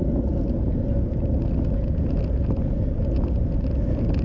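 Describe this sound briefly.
Bicycle riding along a path, heard from an action camera on board.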